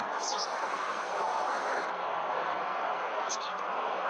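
Two short, high chirps from a small bird, one about half a second in and one near the end, over a steady rushing background noise.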